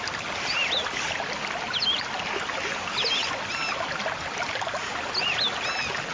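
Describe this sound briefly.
Running water with many wild birds calling over it.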